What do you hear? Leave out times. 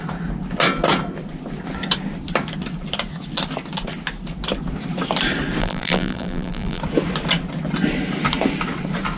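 Scattered light metal clicks and clinks of a bike pannier rack's stays, bolts and washers being handled and fitted at the rear of the frame.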